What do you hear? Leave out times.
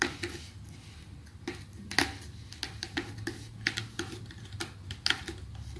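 Cat clawing and batting at a sisal-rope scratching post.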